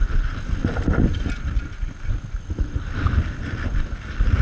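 Action-camera handling noise: irregular rubbing and knocks on the microphone as the camera is picked up and moved, with the loudest knock about half a second in.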